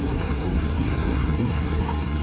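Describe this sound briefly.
Diesel freight train passing a grade crossing. The lead locomotive's air horn sounds.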